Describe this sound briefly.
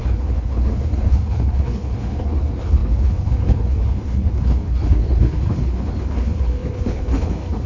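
Narrow-gauge tourist train running along its track, heard on board: a steady low rumble with scattered clicks from the wheels and rails.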